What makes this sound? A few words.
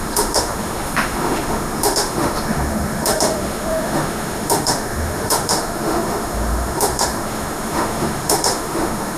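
clicks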